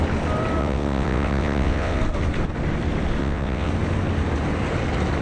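Steady wind noise on the microphone with a low rumble underneath, and a few faint, brief tones in the background.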